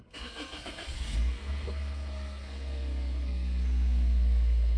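Toyota Wish's four-cylinder petrol engine, heard from inside the cabin: the starter cranks briefly, the engine catches about a second in, and it settles into a steady idle that grows a little louder over the next few seconds.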